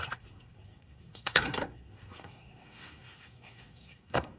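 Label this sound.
food preparation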